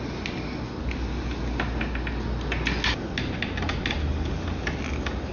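Scattered light metallic clicks and ticks, most of them in the middle, as a screwdriver turns a small battery terminal bolt to fasten the red lead onto the battery's red terminal.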